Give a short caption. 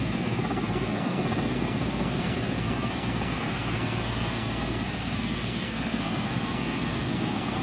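Mil Mi-17 helicopter's turbines and rotors running loud and steady through lift-off and departure, a rushing turbine sound over a pulsing low rotor beat.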